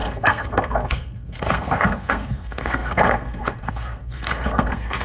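Paper pages and the cover of a hardcover picture book being handled and turned, a run of irregular papery scrapes, rustles and light taps.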